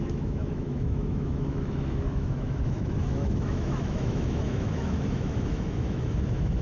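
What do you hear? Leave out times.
Steady wind rumble on the microphone with the sea in the background, and a few faint, brief voices from people nearby.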